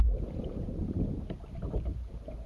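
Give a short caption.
Gusty wind buffeting the microphone over the splashing of kayak paddle strokes on choppy lake water.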